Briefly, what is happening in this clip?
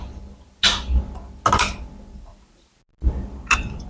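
Scattered clicks and light knocks, about eight in all at uneven intervals, from tools and parts being handled on a repair bench.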